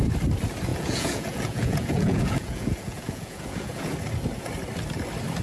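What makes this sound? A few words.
dog sled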